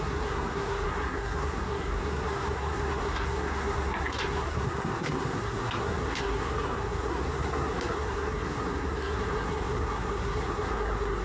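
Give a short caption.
Heavy diesel engines running steadily under load as a CAT 320 excavator's bucket rakes soil out of a raised steel dump-truck bed.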